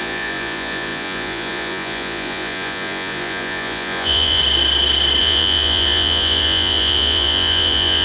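A machine motor running with a steady high whine; about halfway through it steps abruptly to a louder whine at a different pitch, with a low hum underneath.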